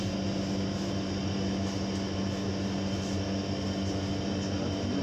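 Steady machine hum with a constant low drone, typical of an appliance such as an air conditioner or fan running without change.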